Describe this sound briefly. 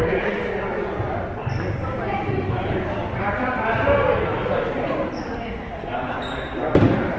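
A basketball bouncing and being dribbled on a gym floor, with sharp knocks at irregular intervals echoing in the large hall, under continual voices of players and spectators.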